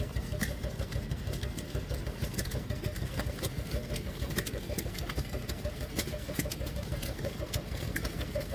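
A 12/14 hp Petter S type two-stroke hot bulb semi-diesel engine running steadily with a rapid, even beat, belt-driving a dynamo. Sharp ticks are scattered over the running.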